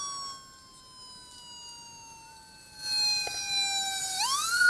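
Police escort sirens wailing: one siren tone slides slowly down in pitch, then sweeps quickly back up about four seconds in, over a second steadier siren tone. Road noise of the approaching escort grows louder from about three seconds in.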